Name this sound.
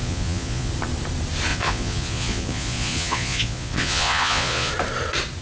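person moving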